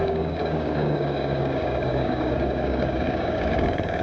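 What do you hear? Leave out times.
Mini bike's small gas engine running under way, its pitch slowly rising and falling a few times as the throttle opens and eases off.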